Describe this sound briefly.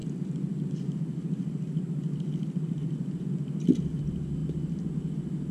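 Small open fire of dry bamboo and sticks burning, with a steady low rumble. Sharp cracks and pops from the burning wood.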